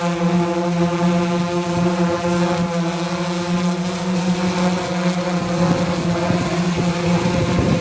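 Multirotor camera drone's propellers and motors humming steadily in flight, with a thin high whine above the hum.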